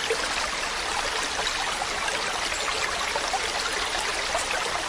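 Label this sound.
noise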